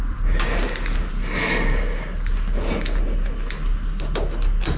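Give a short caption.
Scattered faint metallic clicks and ticks of a socket-head cap screw and T-handle hex key being handled and fitted back into a Monarch 10ee lathe's compound rest.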